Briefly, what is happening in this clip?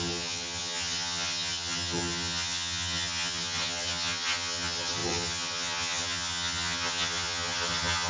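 Vegetables sizzling in a pan on a portable camp stove, a steady hiss over a low hum, with a few light knife cuts as an onion is sliced over the pot.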